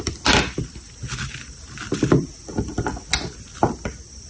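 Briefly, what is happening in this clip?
Scissors cutting through knitted wool along a needle-felted steek.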